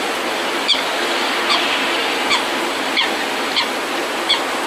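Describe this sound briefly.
Birds calling.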